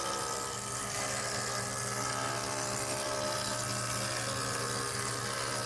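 Jointer running with a wooden rail fed across its spinning cutterhead, taking a light pass of about 1/32 inch: a steady motor hum under the dense hiss of the knives cutting wood.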